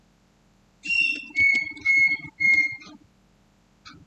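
A whistled call of four short, clear notes starting about a second in: one higher note, then three lower notes of the same pitch repeated evenly.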